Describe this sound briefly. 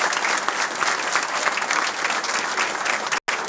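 A crowd applauding: many hands clapping steadily together.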